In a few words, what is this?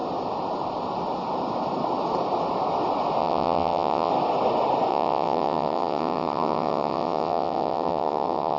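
stream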